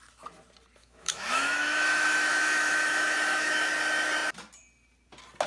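Handheld electric dryer switched on with a click, its fan spinning up with a rising whine, blowing steadily for about three seconds, then switched off, to dry wet watercolour paper.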